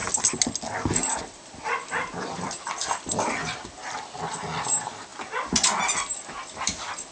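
A vizsla chewing and tearing at a shredded object: irregular chewing, ripping and clicking noises, mixed with small vocal noises from the dog.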